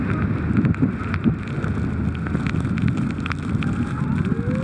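Steady roar of the Iguazú Falls and the churning river close under the cascades, with spray spattering onto the microphone in many small sharp ticks. Near the end, a person's short rising shout.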